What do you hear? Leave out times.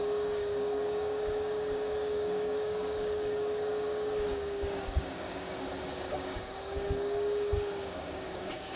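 Vacuum cleaner running steadily with a constant motor whine.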